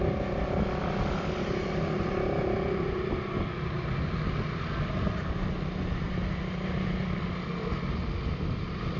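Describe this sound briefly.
Motorcycle engine running at a steady cruise, its hum drifting a little in pitch, over a steady rush of road and wind noise.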